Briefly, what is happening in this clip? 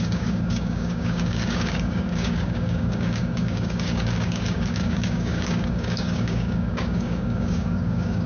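Plastic salad-kit bag crinkling and crackling as it is handled and shaken, in many irregular small crackles over a steady low hum.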